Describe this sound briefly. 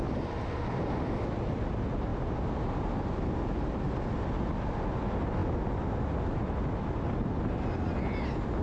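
Wind rushing over the microphone and urethane skateboard wheels rolling on asphalt at downhill racing speed: a steady, loud rush.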